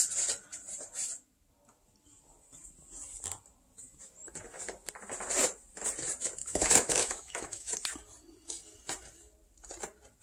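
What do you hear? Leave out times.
A toddler eating a banana.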